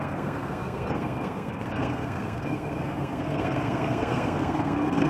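Street traffic noise, mainly a motor vehicle engine running close by as a steady low rumble that grows a little louder over the last two seconds.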